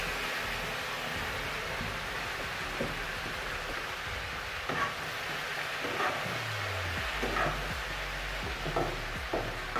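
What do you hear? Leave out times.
Chopped onions, tomatoes, mint and coriander sizzling in hot oil in a steel kadai, the sizzle strongest right after they go in. A metal ladle clinks and scrapes against the pan again and again as they are stirred.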